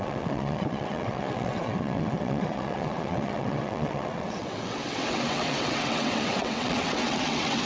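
Inlandsbanan passenger railcar running at a station platform: a steady noise, joined about halfway through by a low steady hum and more hiss, with a single click shortly after.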